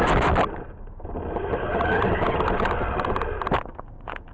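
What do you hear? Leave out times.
Radio-controlled car's motor heard from a camera riding on the car, loud and close, its whine rising and falling in pitch as the car speeds up and slows. Several times it lets off and the sound dips briefly before picking up again.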